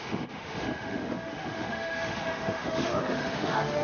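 Passenger train running along a station platform, with a steady whine from about a second in.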